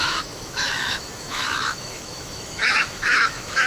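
Great egrets giving six short, harsh calls, three spaced out, then three in quicker succession near the end. These are aggressive calls as one egret chases a rival off its fishing spot.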